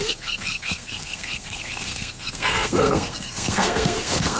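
Cheetahs and spotted hyenas calling in a standoff over a kill: a string of short high chirps, a rough snarl about two and a half seconds in, a sharp knock just before the end, then a wavering call.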